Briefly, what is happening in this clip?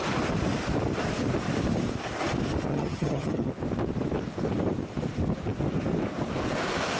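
Hurricane wind buffeting the microphone, over rough waves crashing and splashing against a bulkhead.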